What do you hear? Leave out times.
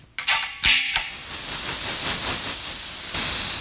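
A few sharp clicks and rattles.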